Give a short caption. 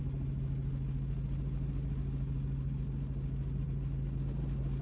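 Helicopter in flight, heard from inside the cabin: a loud, steady drone of rotor and turbine with a strong low hum as it descends toward the landing pad.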